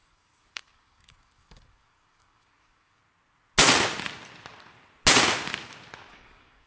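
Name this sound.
firecracker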